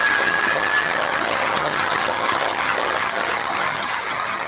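Audience applauding, loud and even, slowly dying down over the last couple of seconds, with a high held tone over it in the first second.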